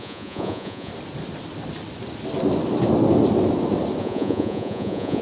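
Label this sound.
thunderstorm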